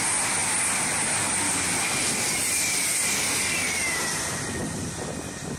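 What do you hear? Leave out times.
A coupled pair of CrossCountry Voyager diesel-electric units (Class 221 Super Voyager and Class 220 Voyager) passing at speed, their underfloor Cummins diesel engines and wheels on the rails making a loud, steady roar.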